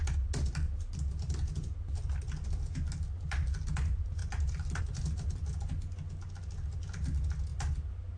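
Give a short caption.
Typing on a computer keyboard: irregular runs of keystroke clicks with short pauses, over a low steady hum.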